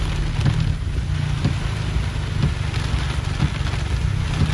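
Heavy rain beating on a car's windshield and roof, over a steady low rumble, with a soft regular thump about once a second.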